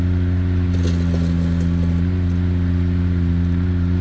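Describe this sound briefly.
A construction machine's diesel engine running steadily at a constant speed.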